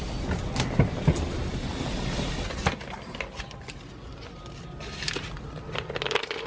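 Wood fire crackling under a cooking pot, with a steady low rumble and a few sharp pops. After a cut, hot water and boiled apple snails are poured out of the pot into a plastic strainer basket, a splashing rush that grows louder near the end.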